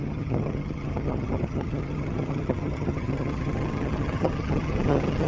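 Wind buffeting the microphone of a moving motorcycle, with a gusty rumble over the engine and road noise.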